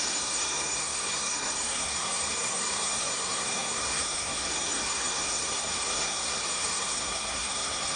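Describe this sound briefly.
Tineco Floor One S5 wet-dry vacuum running its self-clean cycle on its dock: the suction motor and the spinning brush roll pull rinse water through into the dirty-water tank.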